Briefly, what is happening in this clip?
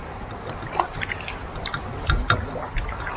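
Double-bladed paddle stroking through calm river water.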